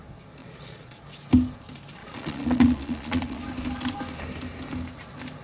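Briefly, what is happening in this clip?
Hands crushing blocks of reformed gym chalk in a plastic tub of chalk powder: crumbly crunching with soft patter between.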